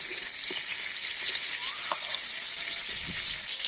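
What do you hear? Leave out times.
Lamb steaks, fried potatoes and tomato halves sizzling loudly in hot fat in a wide black pan.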